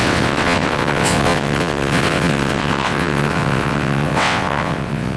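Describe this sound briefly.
Steady background traffic noise, with a few light clicks of small metal carburetor parts being picked from a steel parts bowl.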